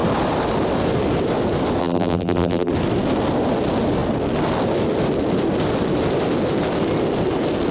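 Steady wind noise rushing over the microphone, a constant roar with no breaks.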